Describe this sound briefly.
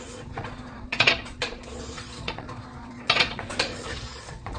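Pittsburgh hydraulic floor jack being pumped to raise a car, with irregular metallic clicks and clanks from the handle and lifting mechanism.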